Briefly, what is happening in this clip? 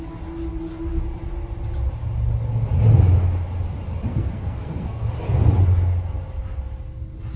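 Steady low rumble of a Class 43 HST running on the rails, heard from inside a Mark 3 coach, as an HST going the other way passes on the adjacent track.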